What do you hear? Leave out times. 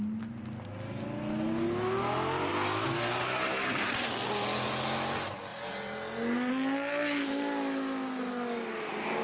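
High-performance car engines accelerating hard.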